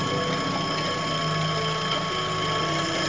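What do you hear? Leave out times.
Large bowl-cutter meat chopper running steadily, its rotating stainless-steel bowl carrying meat through the hooded chopping blades; a continuous mechanical whir.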